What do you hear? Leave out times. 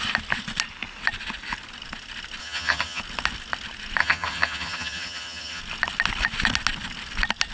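Mountain bike clattering over rough dirt singletrack: irregular sharp clicks and rattles from the bike as it jolts over bumps, over a steady low rumble of tyres on dirt.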